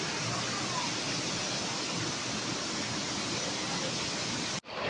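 Steady rush of shallow stream water flowing over rocks, an even wash with no strokes or rhythm, which cuts off abruptly near the end.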